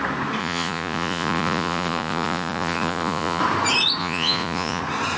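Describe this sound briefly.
Steady urban traffic noise, a continuous rumbling wash of passing vehicles.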